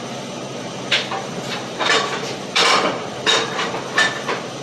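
Irregular metallic clanks and taps as steel pieces of a fabricated panel are knocked and handled, about six strikes over a few seconds, a couple with a brief ringing tone.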